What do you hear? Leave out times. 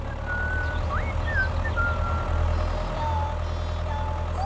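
Tractor engine running steadily, a low drone, with short high chirps over it.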